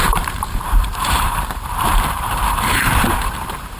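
Shallow stream water sloshing and gurgling close to the microphone, with a low rumble, fading a little before a sudden loud clatter near the end.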